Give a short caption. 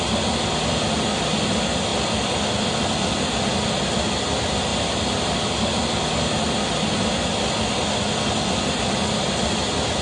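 Steady pink noise test signal played loud through the PA loudspeakers, unchanging throughout: the reference signal for a Smaart transfer-function measurement used to tune the system.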